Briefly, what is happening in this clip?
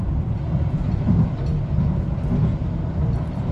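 Tobu 8000-series electric commuter train running along the line, with a steady rumble of wheels on rail and faint rail-joint clicks, heard from inside the front of the train.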